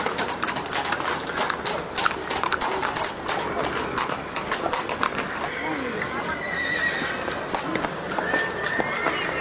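Horses' hooves clip-clopping on hard ground in quick, irregular clicks, with a horse whinnying from about six seconds in, over the murmur of people talking.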